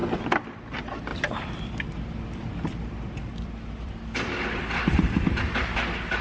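Nissan 240SX S13's turbocharged SR20DET engine idling steadily, with scattered clicks and knocks of handling over it. A bit past halfway through it grows louder, with a rushing noise and a few low thumps.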